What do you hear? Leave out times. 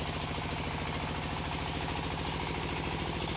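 Single-cylinder diesel engine of a công nông two-wheel tractor running steadily with an even, rapid chugging as it hauls a loaded trailer through deep mud.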